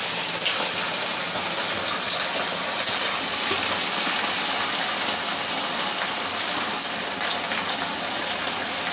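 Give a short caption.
Kakara pitha, semolina cakes with coconut filling, sizzling as they deep-fry in hot oil in a steel kadai: a steady hiss full of small crackles and pops.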